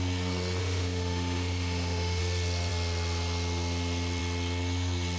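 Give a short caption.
Electric sander with an 80-grit disc running steadily while sanding the edge of a plastic wheel trim.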